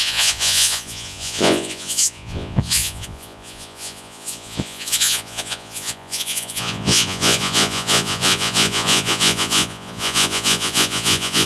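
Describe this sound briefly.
Tomatoes being rubbed over a hand grater.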